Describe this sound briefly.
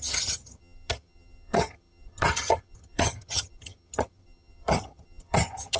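Heavy straight-ground knife blade chopping a dry American maple branch.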